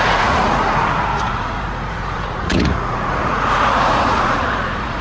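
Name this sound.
car tailgate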